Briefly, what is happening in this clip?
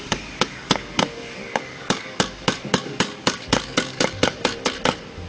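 Steel nail being hammered into a plywood board.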